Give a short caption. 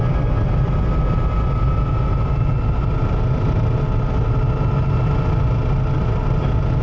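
Cabri G2 helicopter cabin noise: a steady low rumble from the piston engine and rotors, with several whining tones that drift slightly in pitch.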